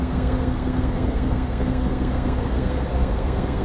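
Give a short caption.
BMW GS motorcycle's boxer-twin engine running at a steady road speed, its pitch shifting slightly now and then, under a constant rush of wind and road noise.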